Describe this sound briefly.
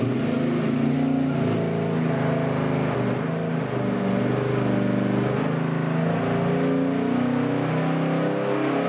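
Ford 351 Windsor-based 408 cubic-inch stroker V8 on an engine dyno, idling.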